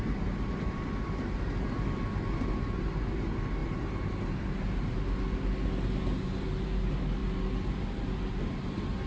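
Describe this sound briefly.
Tobu Skytree Line electric train running, heard from inside its cab: a steady rumble of wheels on rail with a constant low hum over it.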